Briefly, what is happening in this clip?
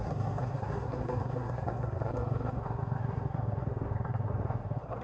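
Motorcycle engine pulling a tuk-tuk passenger carriage, running steadily while under way.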